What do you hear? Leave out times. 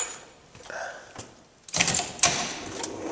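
The metal collapsible scissor gate and wire-mesh doors of an old cage elevator being worked by hand: rattling and clanking with sharp knocks, in two bouts with a short lull between.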